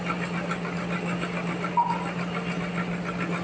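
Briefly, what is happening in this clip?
Sawmill machinery running steadily without cutting, a constant mechanical hum.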